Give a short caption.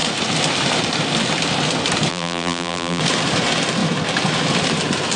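Heavy rain and hail pelting a car's windshield and roof, heard from inside the cabin: a dense, steady hiss shot through with many sharp ticks of hailstones striking.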